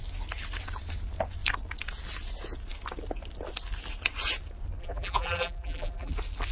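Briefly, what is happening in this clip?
Close-miked eating sounds: biting into and chewing a soft green bun, wet mouth clicks and smacks.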